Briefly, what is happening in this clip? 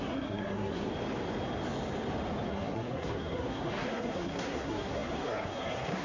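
Rail tank wagons of a rail head treatment train rolling steadily past at close range, with a thin, steady high wheel squeal and a few sharp clicks from the wheels.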